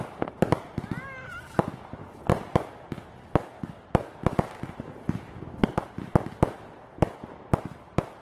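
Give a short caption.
Aerial fireworks being launched and bursting overhead: many sharp bangs and pops at irregular intervals.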